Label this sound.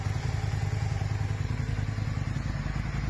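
motorcycle engine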